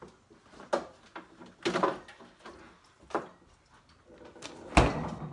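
Refrigerator being rummaged: a few knocks of items and shelves, then the fridge door shut with a heavy thump about four and a half seconds in. Right at the end, a soda can's tab is cracked open with a short, sharp hiss.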